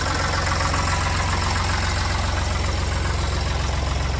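Carraro 6.100-4 tractor's three-cylinder diesel engine, which the owner takes for a Deutz, idling steadily.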